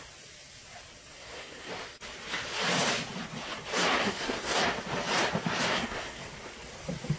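Soaked sponges squeezed in thick soap suds by gloved hands, making wet squelches. It starts quiet, then about two and a half seconds in comes a run of about five squelches, with a few softer ones near the end.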